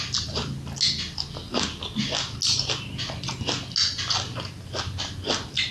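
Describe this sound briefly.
A person chewing halved green grapes.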